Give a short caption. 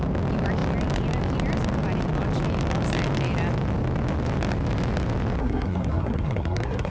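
ULA Vulcan rocket in powered ascent, its BE-4 methane engines and solid rocket boosters firing: a loud, steady low rumble with continual crackling.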